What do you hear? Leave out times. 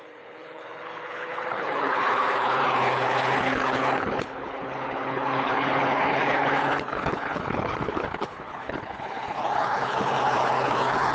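Wind and road noise rush through an open car window at cruising speed, over the steady drone of muscle-car engines running alongside.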